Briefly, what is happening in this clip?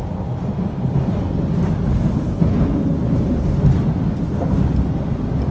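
TTC subway train running between stations, heard from inside the car.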